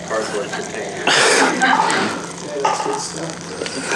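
Low, indistinct talking, with one short, loud burst of noise about one and a half seconds in.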